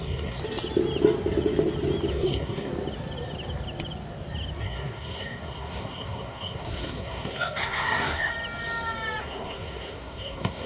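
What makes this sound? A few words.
rooster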